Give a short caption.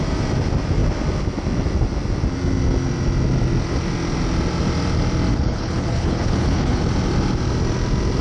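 Steady wind rush on the microphone from a motorcycle cruising at road speed, with a Ducati Monster 821's 821 cc L-twin engine running underneath.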